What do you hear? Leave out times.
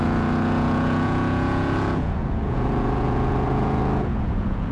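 Carbureted 1965 Ford Mustang Fastback's engine accelerating, heard from inside the cabin.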